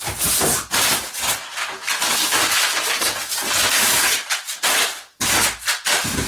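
Crumpled packing paper rustling and crinkling, with cardboard box flaps handled, as packing is pulled out of a cardboard shipping box; a few sharper knocks of cardboard near the end.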